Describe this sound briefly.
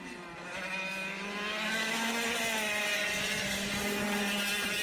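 Air-cooled 100cc two-stroke F100 kart engines passing on the track, their pitch rising and falling as the karts accelerate and brake.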